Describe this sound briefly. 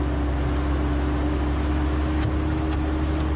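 Caterpillar 312 excavator's diesel engine running at a steady speed, a constant droning hum that does not rise or fall.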